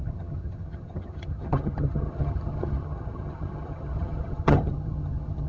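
Steady low rumble of a stationary car's engine heard from inside its cabin. A light knock comes about one and a half seconds in, and a loud, sharp slam about four and a half seconds in: a car door being shut.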